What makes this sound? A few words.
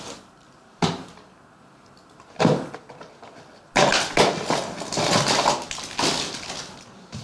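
plastic wrapper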